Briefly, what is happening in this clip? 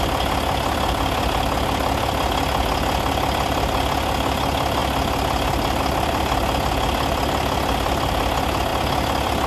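An engine idling: an even drone that does not change.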